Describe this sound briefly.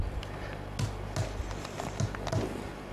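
Nunchaku being swung and caught: a string of short, sharp, irregular clicks and taps as the sticks knock together and slap into the hands and body.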